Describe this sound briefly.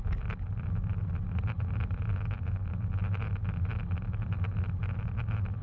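Wind buffeting a GoPro camera's microphone, mixed with tyre and road noise, while a bicycle rides along. The result is a steady deep rumble whose loudness keeps fluttering.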